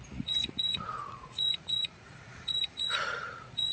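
DJI drone controller warning beeps, in high-pitched pairs repeating about once a second, sounding while the drone auto-lands under remote-controller signal interference. Low steady hum underneath, with a brief rushing noise about three seconds in.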